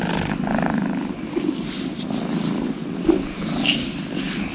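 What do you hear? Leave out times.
Kitten purring steadily while being stroked under the chin.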